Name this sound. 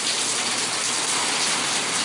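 rain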